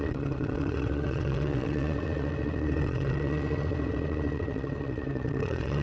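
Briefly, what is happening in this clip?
Small DC motors of a homemade toy tractor and its spinning saw-blade cutter running, with a high whine that wavers up and down in pitch over a low hum and a rattle.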